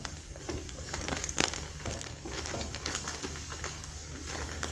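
Granulated sugar pouring from a plastic bag into a heavy pan: a hiss of falling grains with irregular crinkles and crackles from the bag.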